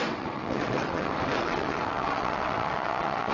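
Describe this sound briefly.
Ex-South Australian Railways 400 class 'Red Hen' diesel railcar No. 428 passing close by, its engine running and its wheels clicking over the rail joints.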